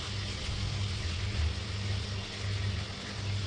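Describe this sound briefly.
A steady low machine hum that pulses slowly, like a motor or engine idling.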